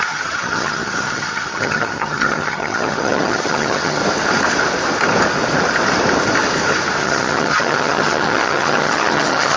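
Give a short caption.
Water rushing and splashing along the hull of a J-22 sailboat under sail, with wind buffeting the microphone.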